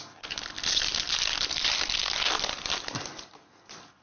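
Foil wrapper of a Mosaic basketball trading card pack crinkling as it is torn open, a dense crackle that builds about half a second in, peaks in the middle and dies away near the end.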